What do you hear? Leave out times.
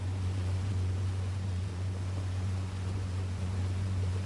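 A boat's engine running at a steady speed, a constant low drone under a hiss of water and wind.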